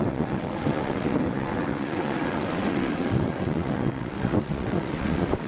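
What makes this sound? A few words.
ocean waves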